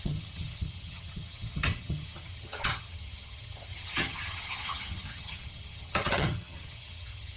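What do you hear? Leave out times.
Chicken livers and chopped garlic sizzling in a hot frying pan, with a steady hiss.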